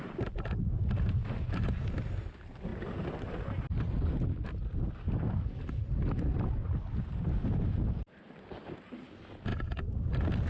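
Wind buffeting an action camera's microphone while skis scrape and hiss over packed, tracked-out snow on a fast downhill run. It drops off briefly about eight seconds in, then comes back loud.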